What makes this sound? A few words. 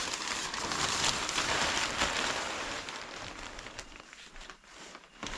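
vehicle cover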